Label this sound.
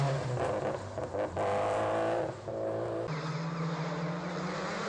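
rally car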